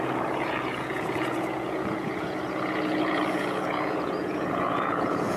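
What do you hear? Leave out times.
Propeller aircraft's piston engine running steadily as it flies overhead, a continuous even hum.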